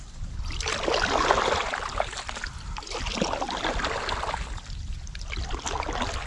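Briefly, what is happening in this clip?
Wind buffeting the microphone with a steady low rumble, and waves slapping and gurgling against the canoe's hull in swells.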